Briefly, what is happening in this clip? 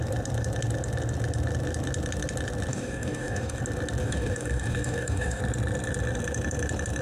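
HO-scale brass Bowser 4-8-2 model steam locomotive running on track.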